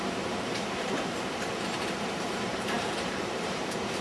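Steady room noise, a even hiss and rumble, with a few faint ticks.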